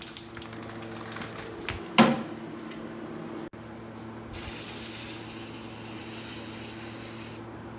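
Aerosol spray can hissing in one steady burst of about three seconds, a little past halfway through, sprayed onto rusty bolts to get the rust off. Before it come light clicks and one sharp knock about two seconds in.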